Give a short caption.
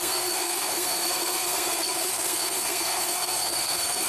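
Horizontal band sawmill running and cutting through a large log: a steady mechanical hum from the motor and the blade, with the hiss of sawing and a few constant tones.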